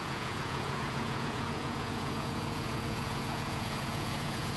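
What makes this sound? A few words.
train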